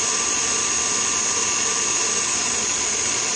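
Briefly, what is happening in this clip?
Electric stand mixer running steadily at medium speed, its wire whisk beating cream in a stainless steel bowl, with the cream beginning to thicken. A steady motor hum with a constant high-pitched tone over it.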